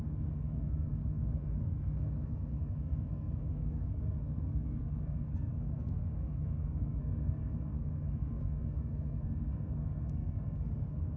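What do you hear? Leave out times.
Steady low cabin rumble inside an Airbus A380-841 descending on approach with its flaps extended.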